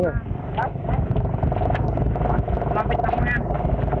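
Engine of the motor vehicle pacing the cyclists, running steadily with low wind rumble on the microphone; a steady tone joins about one and a half seconds in.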